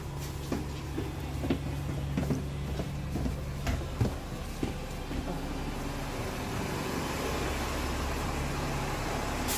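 Double-decker bus engine idling with a steady low hum, with scattered footsteps and knocks as people walk down through the bus and off it. A short burst of air hiss comes near the end.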